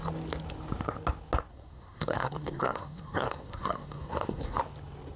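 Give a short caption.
A person biting and chewing black shale clay, with many sharp, irregular crunches.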